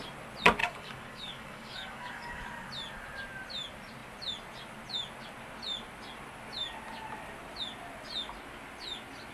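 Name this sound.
bird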